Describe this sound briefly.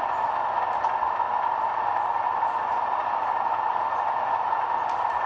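Sound-fitted model Class 37 diesel locomotive idling while standing still: the recorded drone of the engine plays steadily through the model's small speaker.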